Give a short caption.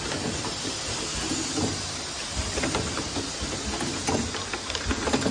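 Pneumatic perfume filling and crimping machine: a steady hiss of compressed air.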